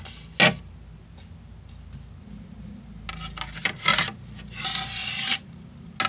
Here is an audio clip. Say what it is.
Sound effects > Objects / House appliances
PLASTICMISC plastic plates rubbing sliding each other NMRV FSC2
Bamboo dishes sliding each other rubbing dry echo sound plastic
Plates, Bamboo